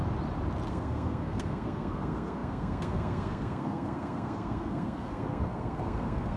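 Yamaha XSR900's inline-three engine idling steadily through an SP Tadao Power Box full exhaust system, with no revving.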